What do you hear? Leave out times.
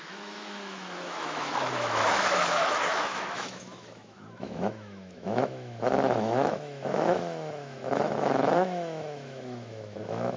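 Rally car engine revved hard again and again.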